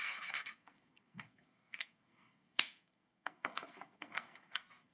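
Felt-tip marker scrubbing back and forth on paper, filling in a small black circle, stopping under a second in. Then a few small, sparse clicks and taps, the sharpest about three seconds in.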